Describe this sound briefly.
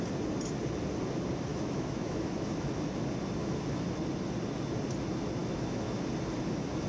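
Steady airliner cabin noise from a window seat: jet engines and rushing airflow, even and unbroken as the plane descends through cloud.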